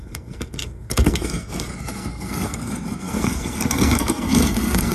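Utility knife blade cutting along the packing-tape seam of a cardboard box: a steady scratchy slicing of blade through tape and cardboard, with a sharp tap about a second in.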